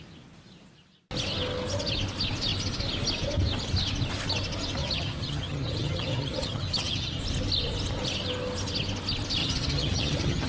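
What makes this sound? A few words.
birds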